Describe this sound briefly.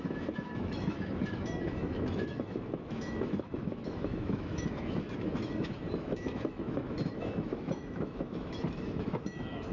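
Steam locomotive No. 3 "Robert Dollar" sounding its whistle for a grade crossing in several blasts.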